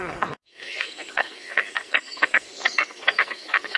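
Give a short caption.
Great crested grebes calling.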